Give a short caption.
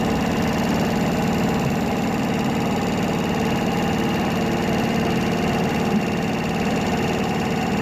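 Electric traction motor of a Ganz MXA HÉV electric train running, heard through an open floor hatch.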